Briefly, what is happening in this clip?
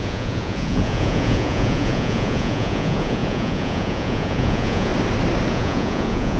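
Steady rushing of a waterfall's cascade pouring over rock into a plunge pool, with wind rumbling on the microphone.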